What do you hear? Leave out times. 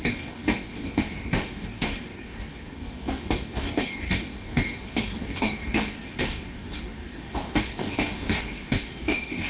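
Express train of LHB passenger coaches running past at speed, its wheels clicking in quick regular groups over the rail joints, with a thin high ringing over the clatter.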